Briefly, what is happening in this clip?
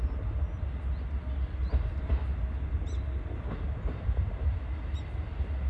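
KiHa 40 single-car diesel railcar rolling slowly into a station, its diesel engine running with a steady low rumble. Scattered clicks come from the wheels passing over rail joints and points.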